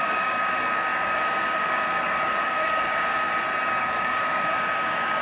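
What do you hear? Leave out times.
Craft heat gun of the paper-crafting embossing kind blowing hot air steadily, with a constant whine over the rush of air, shrinking heat-shrink tubing onto drawstring ends to form aglets.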